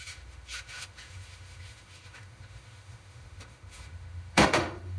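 Soft rubbing and scraping of a tissue wiping spilled sauce from the rim of a ceramic plate, over a low steady hum. About four and a half seconds in, a brief loud noisy burst.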